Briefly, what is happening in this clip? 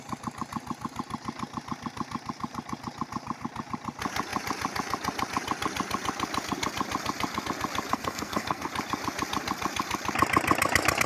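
Old Petter-type diesel engine running steadily with an even, fast exhaust beat while it drives a water pump by belt.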